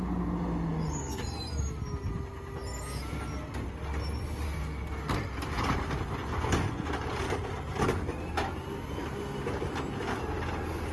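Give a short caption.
McNeilus automated side-loader garbage truck working its arm: the engine revs up and falls back several times to drive the hydraulics as carts are lifted and dumped.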